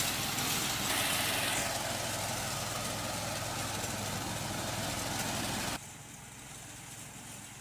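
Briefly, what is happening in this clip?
Kisan Kraft KK-1201P walk-behind reaper's 5.7 HP four-stroke petrol engine running steadily as the machine cuts standing paddy.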